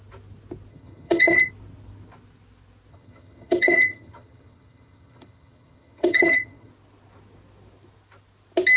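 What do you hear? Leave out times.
Turejo foot spa massager's control panel beeping as its buttons are pressed to change the settings shown on the display: nine short, identical beeps at irregular intervals, over a faint steady low hum.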